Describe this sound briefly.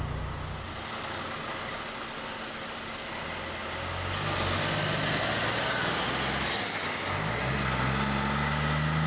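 Kenworth C509 heavy-haulage truck's diesel engine running at a steady low crawl, with a steady high tone coming and going over it. Later the engine pulls away, its pitch climbing and dropping back as it changes gear, with a burst of air hiss.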